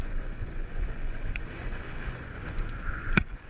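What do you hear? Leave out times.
Fatbike's wide tyres rolling over packed snow, with a low wind rumble on the microphone.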